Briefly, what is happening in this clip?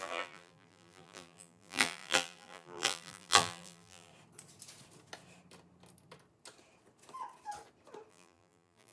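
Scattered clicks, snaps and knocks of pliers pulling staples and nails out of a wooden stair tread as a carpet runner is peeled back.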